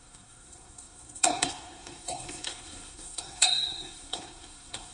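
A steel spatula is stirring onions, turmeric and ginger-garlic paste as they fry in the metal base of a pressure cooker. It scrapes and clinks against the pot with a ringing sound, over a soft sizzle. The loudest clinks come about one and a half seconds in and again past the middle.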